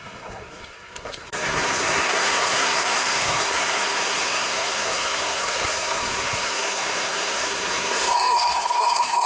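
Large horizontal band sawmill. About a second in, a loud, steady rushing noise comes on suddenly. Near the end, a high whistling whine grows loud over it as the blade runs across the log.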